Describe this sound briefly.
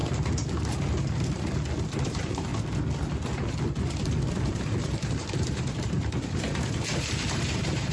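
A dense flock of young pigeons feeding: a steady patter of many beaks pecking at food on the floor, with low pigeon cooing underneath.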